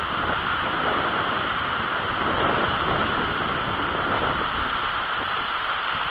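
Wind rushing over the microphone with small waves lapping onto a sandy shore, a steady, even rush of noise.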